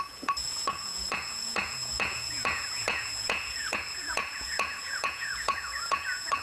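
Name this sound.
hammering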